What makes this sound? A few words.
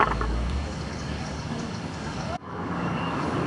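tapping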